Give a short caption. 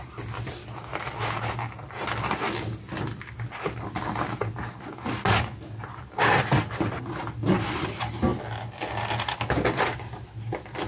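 Hands handling and lacing leather by hand: rustling and rubbing of leather as the pieces are worked and laces are pulled through, with scattered sharp clicks and knocks on the workbench.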